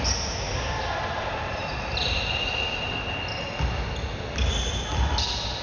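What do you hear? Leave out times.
Volleyballs smacking and bouncing on a hardwood gym floor in a series of sharp hits, with short high squeaks and voices echoing around the large hall.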